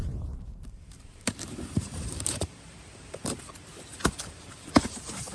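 The tail of a deep boom dies away over the first second. Then a cardboard box is handled and its flaps opened, giving sharp taps and scrapes every second or so.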